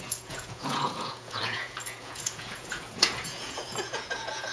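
An Italian greyhound and a miniature dachshund play-fighting: short dog vocal sounds among scuffling and scattered clicks, with one sharp knock about three seconds in.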